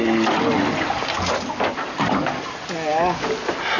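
Mostly people's voices at low level: a held voiced note at the start and a short burst of speech about three seconds in, with a few faint knocks between.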